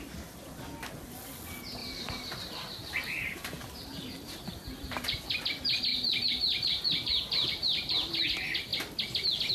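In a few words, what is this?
bird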